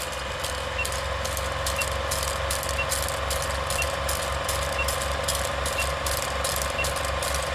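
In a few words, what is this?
film projector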